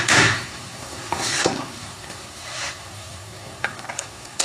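Two hammer blows at the start, driving a cast-iron end bracket over the table-screw bearing of a Clausing horizontal mill, each a sharp metallic knock. Then quieter handling, and near the end a few small metal clicks as an Allen wrench is fitted into the bracket's screws.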